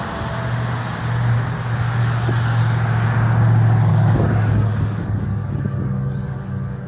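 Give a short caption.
A motor vehicle's engine droning.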